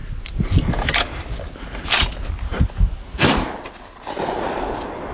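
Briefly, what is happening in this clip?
Shotgun fired several times: sharp separate reports.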